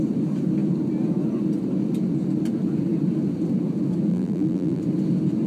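Steady low cabin hum inside an Airbus A330-300 airliner taxiing after landing, from its engines and air systems, with a few faint clicks.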